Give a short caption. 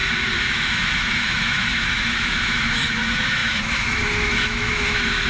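Steady rush of wind on the head-mounted camera's microphone during a wingsuit flight.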